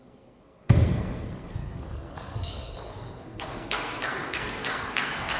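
A sudden burst of cheering and shouting about half a second in as a table tennis rally ends, then spectators clapping in a steady rhythm, about three claps a second, echoing in the hall.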